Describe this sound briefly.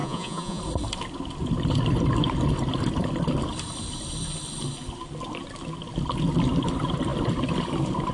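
Scuba diver breathing through a regulator, underwater.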